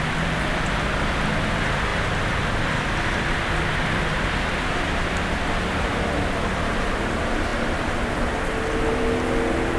Bald Eagle Regional Park, County Rd, White Bear Township, MN, USA - Bald Eagle Regional Park
Ambient sounds of the parking lot of the Bald Eagle Regional park. Road noise from nearby Highway 61, some birds, and vehicles coming into the parking lot can be heard.
Recorded using a Zoom H5